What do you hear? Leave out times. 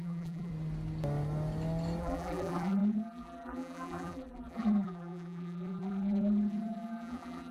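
Blacktop 4A-GE 20-valve four-cylinder in a Toyota Corolla AE92, heard from inside the cabin, accelerating hard through the gears.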